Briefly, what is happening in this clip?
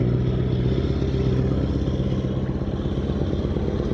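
Scania R500 V8 lorry with loud pipes pulling away under load, its deep exhaust note climbing through the gears.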